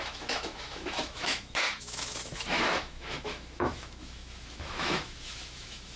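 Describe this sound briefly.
Rustling, scraping and scattered clicks of hands handling things on a workbench, with several sharp knocks and taps.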